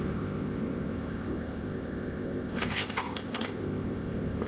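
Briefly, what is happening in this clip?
Case 580 Super M backhoe loader's diesel engine running steadily, its note swelling and easing as the hydraulics take load, with occasional sharp knocks from the bucket working in the soil beside the concrete culvert pipes.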